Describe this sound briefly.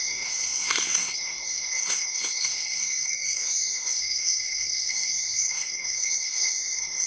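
Steady chorus of night insects: two unbroken high-pitched drones, one higher and louder than the other.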